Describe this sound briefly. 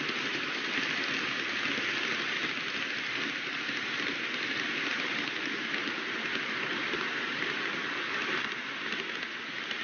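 N-gauge model trains running on the layout's track.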